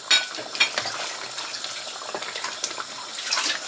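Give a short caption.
Wooden spatula stirring a thick chicken curry gravy in a kadai.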